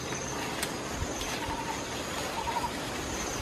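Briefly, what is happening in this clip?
Outdoor ambience in dense vegetation.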